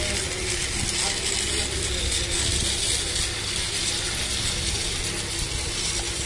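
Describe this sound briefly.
Rail King battery-operated toy train, engine pulling a long string of cars, running steadily on a plastic track: the continuous mechanical running noise of its motor and wheels.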